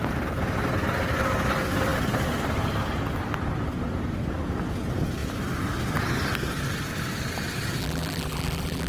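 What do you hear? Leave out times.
Roadside street traffic: a steady hum of motor traffic.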